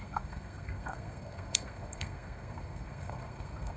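Pond water dripping and trickling off a water soldier plant just lifted out of the pond, a few sharp separate drips over a low steady rumble.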